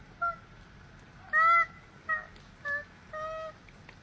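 A koala crying out in distress in a rapid series of short, high, honking cries, about one every half second, the loudest about one and a half seconds in.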